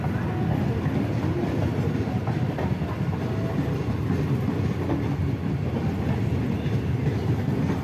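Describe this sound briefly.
Mumbai EMU local train running, heard from on board: a steady low rumble of wheels on rail, with rapid clickety-clack.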